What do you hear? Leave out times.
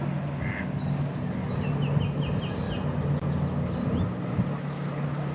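A motorboat engine running, heard across the water as a low hum that swells and fades.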